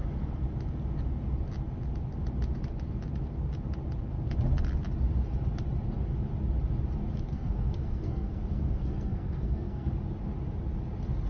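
Cab interior of a semi-truck on the move: the diesel engine and road noise make a steady low rumble, with scattered faint clicks on top.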